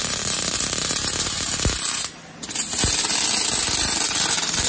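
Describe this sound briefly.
Arc welding by an automatic machine's multiple torches welding cup locks onto a steel scaffolding tube.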